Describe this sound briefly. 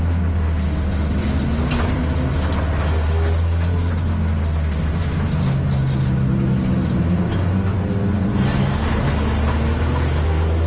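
Race car's engine heard from inside the stripped cabin, running at low, steady revs through most of it.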